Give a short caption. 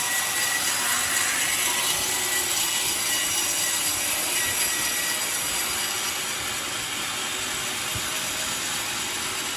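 Vertical band saw running and cutting lengthwise through a mahogany log: a steady, loud sawing noise that grows louder for stretches as the blade works through the wood.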